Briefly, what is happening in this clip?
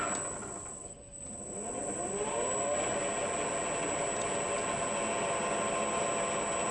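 Metal lathe motor on a variable-frequency drive, running with a steady high whine.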